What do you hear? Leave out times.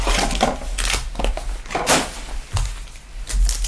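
Foil wrappers of 2020 Donruss Optic Football retail card packs crinkling as the packs are handled and one is torn open, in irregular sharp crackles.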